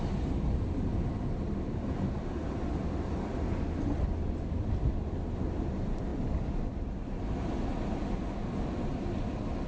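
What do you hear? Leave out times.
Steady engine and tyre rumble of a moving car heard from inside the cabin.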